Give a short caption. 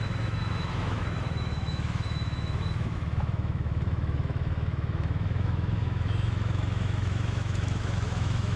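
KTM Duke 390's single-cylinder engine running steadily while riding.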